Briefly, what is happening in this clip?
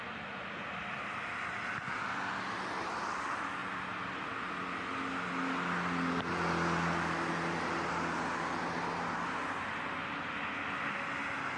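Boeing 747 jet engines.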